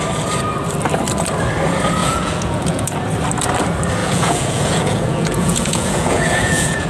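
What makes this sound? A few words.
rooster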